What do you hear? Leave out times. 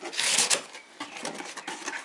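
Cardboard brake disc box being handled and opened by hand: irregular scraping, rubbing and rustling of cardboard flaps and packing.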